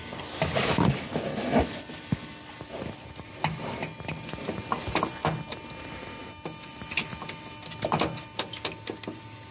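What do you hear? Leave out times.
Handling noise of a VGT turbo actuator being worked by hand onto the turbocharger: irregular clicks, knocks and rubbing scrapes as its housing and gear are wiggled into place, over a faint steady hum.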